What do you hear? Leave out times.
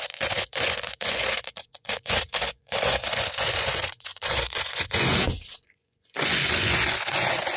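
Velcro hook-and-loop strips crunching and ripping close to the microphone in rapid scratchy strokes.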